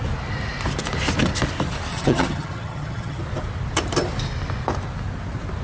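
Scissors cutting a hole in a cardboard template: a few scattered snips and crackles of card, with a faint steady low rumble underneath.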